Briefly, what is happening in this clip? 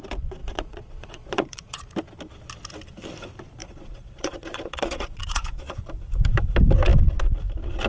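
Clear plastic water bottles being cut with a utility knife and handled: crackling plastic, scrapes and irregular clicks.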